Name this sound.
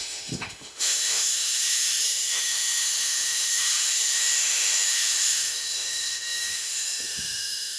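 tattoo machine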